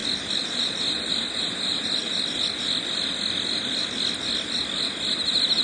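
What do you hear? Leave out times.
Night insects chirping: a steady high-pitched trill that pulses in a regular rhythm, over a low background hiss.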